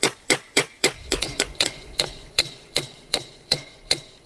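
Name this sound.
hammer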